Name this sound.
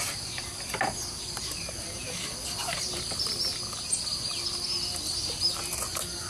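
insects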